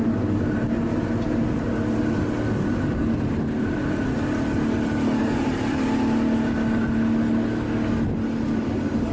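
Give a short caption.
Motor launch's engine running steadily at cruising speed, a constant even drone with the rush of water along the hull.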